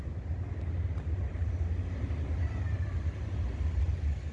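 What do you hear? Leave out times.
City traffic noise.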